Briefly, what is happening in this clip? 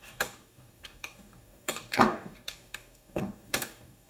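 Irregular clicks and taps of hard plastic parts being handled as a replacement battery pack is fitted into a Makita cordless drill's housing.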